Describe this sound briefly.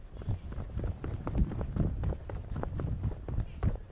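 Footsteps of a person in sneakers walking down concrete steps, an uneven run of soft thuds, with cloth rustling against the phone's microphone and a low rumble from handling.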